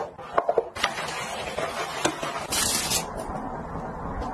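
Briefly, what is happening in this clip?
Stiff-bristled floor brush scrubbing wet bathroom tiles: rough scraping strokes.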